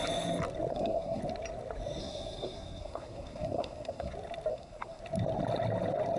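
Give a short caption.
Scuba diver breathing underwater through a regulator.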